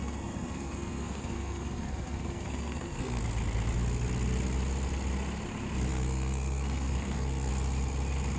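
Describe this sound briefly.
Diesel tractor engine running.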